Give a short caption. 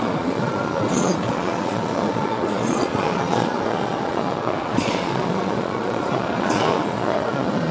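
Steady, dense gym room noise, with scattered faint clicks.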